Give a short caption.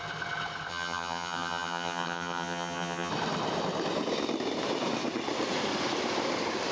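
Chichibu Railway 1000 series electric multiple unit (ex-JNR 101 series) running past.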